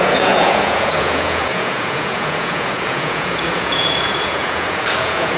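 Table tennis ball strikes: two sharp clicks about two-thirds of a second apart near the start, and another about four and a half seconds in, over steady hall noise and faint voices.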